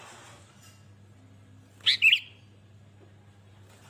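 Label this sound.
bulbul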